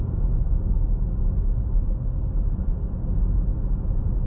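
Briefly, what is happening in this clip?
Steady low rumble of a car driving at an even speed, its engine and tyres on the road heard from inside the cabin.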